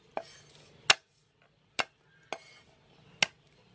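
Knife blade striking garlic cloves on a thick round wooden chopping block, crushing them. Five sharp knocks come at irregular intervals of about one a second, and the second is the loudest.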